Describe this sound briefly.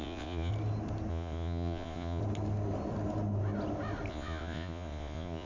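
Steady low rumble with a constant engine-like hum, and a few faint high chirps over it.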